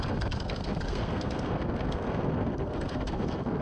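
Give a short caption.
Mountain bike ridden fast down a dusty dirt trail, heard from a bike-mounted action camera: steady wind rush on the microphone mixed with the tyres rolling on dirt and the bike rattling. Several brief lulls break the noise.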